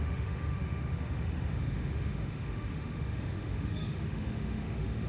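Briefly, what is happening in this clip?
An aircraft on landing approach.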